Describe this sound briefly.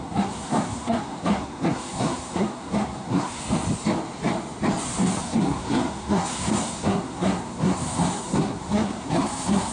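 Steam locomotive working, most likely GWR Castle class 4-6-0 No. 4079 'Pendennis Castle' with its four cylinders.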